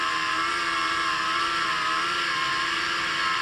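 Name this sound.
snowmobile engine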